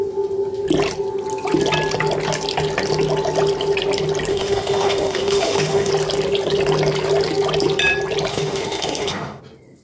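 Kitchen tap running into a glass bowl of rice in a steel sink while the rice is stirred with a wooden spoon, with a steady hum underneath. The water stops about nine seconds in, and a single knock follows near the end.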